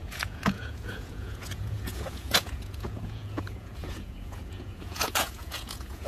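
A cloth rag wiping quick-detailer spray off a car's painted door: scattered short rubbing and scuffing sounds over a steady low rumble.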